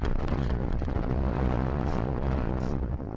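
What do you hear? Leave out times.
Loud, steady wind buffeting on the microphone of a camera riding on a moving vehicle, mixed with the vehicle's road noise; it drops off briefly a few times.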